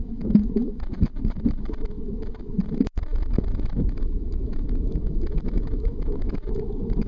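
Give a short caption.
Muffled underwater rumble of water moving around a camera in its waterproof housing.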